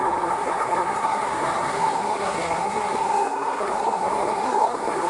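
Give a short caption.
Greater Anglia Class 745 FLIRT electric multiple unit passing through without stopping: a steady electric motor whine over the running noise of wheels on rail. It is loudest as it runs past.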